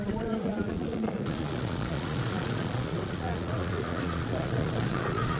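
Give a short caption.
Adélie penguin colony calling, many overlapping voices.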